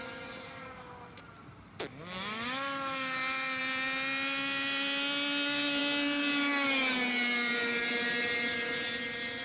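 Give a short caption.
Racing snowmobile engines at full throttle.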